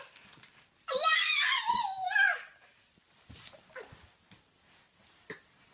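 A toddler's long, high-pitched wail that falls in pitch, followed by a few light knocks.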